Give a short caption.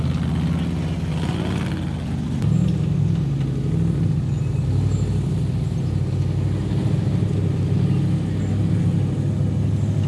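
Rock bouncer buggy's 550 hp LS3 V8 pulling under load on a steep climb, running steadily.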